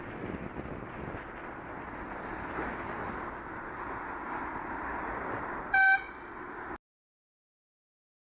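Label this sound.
horn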